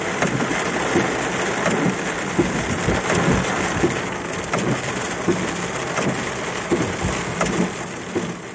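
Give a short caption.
Hail and heavy rain hitting a car's roof and windshield, heard from inside the car: a dense hiss full of sharp ticks from individual stones striking.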